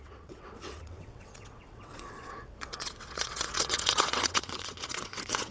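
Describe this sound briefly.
A Panini Hoops basketball card pack's wrapper being torn open and crinkled.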